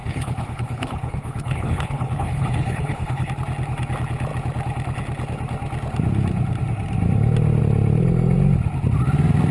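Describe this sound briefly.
Kawasaki Versys 650's parallel-twin engine running steadily at low revs.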